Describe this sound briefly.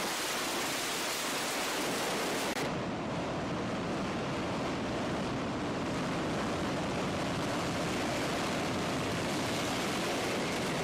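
A very loud, dense barrage of ground-level firecrackers going off so fast that the bangs merge into one continuous roar.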